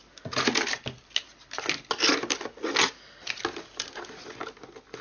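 Cardboard box and plastic-wrapped dies handled by hand while unpacking: rustling and crinkling of packaging with light knocks, coming in irregular bursts.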